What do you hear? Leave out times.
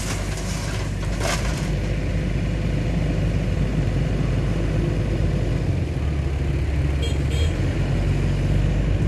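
Diesel engine of a Doosan mini excavator running steadily while it loads crushed stone into a small dump truck, with sharp crashes of stone dropping into the steel truck bed a few times.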